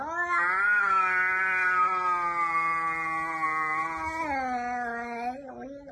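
A cat giving one long, drawn-out yowl of about five seconds, its pitch rising at the start, holding steady, then rising briefly again and falling away near the end.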